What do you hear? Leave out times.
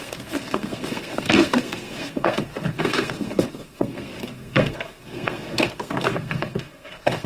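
Papers, cards and photos being rummaged through in a wooden bedside-table drawer: irregular rustling and crinkling of paper with light knocks against the wood.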